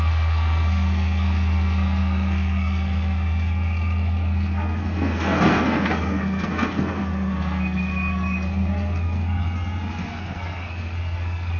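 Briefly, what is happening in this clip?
Heavy diesel machinery running.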